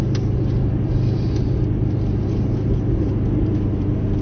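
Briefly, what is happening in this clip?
2003 Subaru Impreza WRX STI's turbocharged flat-four engine running at a steady speed.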